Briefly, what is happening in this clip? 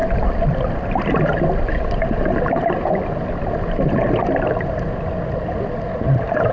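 Pool water as heard by a submerged camera.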